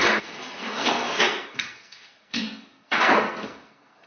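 Old wooden wall lath strips being ripped off the studs: several sudden loud cracks and rips of wood, the longest about three seconds in.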